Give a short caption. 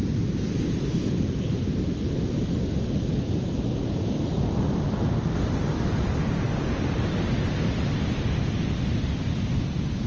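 Wind rumbling on the microphone over ocean surf.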